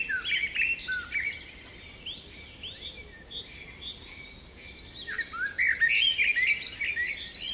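Songbirds singing: several overlapping songs of short chirps and quick rising and falling notes. The singing grows busier about halfway through, with fast trills.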